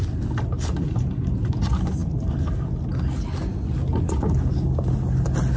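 Steady low outdoor rumble with light footsteps and rustling in dry leaf litter, and a single sharper knock a little past halfway.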